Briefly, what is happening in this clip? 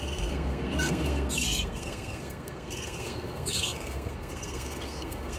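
A cage of cockatiels and other small parrots chirping.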